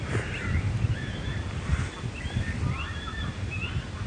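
Many overlapping high chirps, twitters and short warbling whistles of birdlike calls, over a low wind rumble on the microphone.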